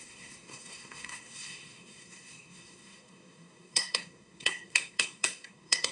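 Metal spoon mixing guacamole in a ceramic bowl. It is fairly quiet at first. From about three and a half seconds in comes a quick run of sharp clinks as the spoon strikes the bowl's sides.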